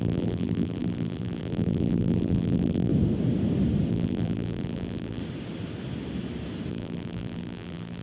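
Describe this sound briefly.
Thunder rolling over steady rain.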